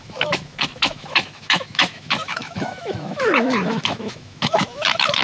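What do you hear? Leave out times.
Fennec fox chewing a piece of carrot.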